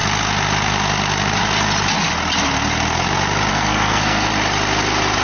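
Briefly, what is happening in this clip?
Mahindra Arjun Novo 605 DI tractor's four-cylinder diesel engine running steadily under load as it pulls a tine cultivator through tilled soil.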